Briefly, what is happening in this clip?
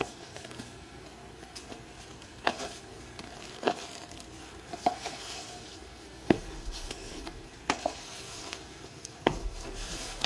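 Wooden craft stick stirring paint in a plastic cup and knocking against its side.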